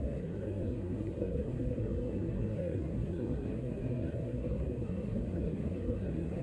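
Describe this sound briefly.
Steady low rumble of a double-stack container freight train rolling along.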